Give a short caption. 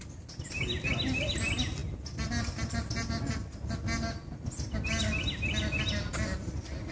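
Sarus crane calling: a series of rapid, repeated loud call notes in several bouts.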